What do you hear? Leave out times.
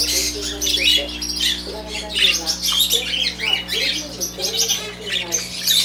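A crowd of caged budgerigars chattering, a dense, unbroken mix of short high chirps and warbling calls, over a steady low hum.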